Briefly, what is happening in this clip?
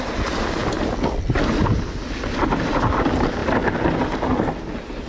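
Specialized Turbo Levo electric mountain bike descending a rough, rocky trail at speed: tyres rolling over stones and the bike rattling with many quick knocks, with wind on the microphone.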